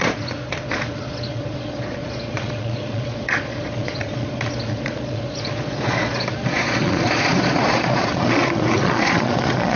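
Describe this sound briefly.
Skateboard wheels rolling over asphalt and concrete pavement, with several sharp clacks of the board hitting the ground. The rolling gets louder as the board comes close.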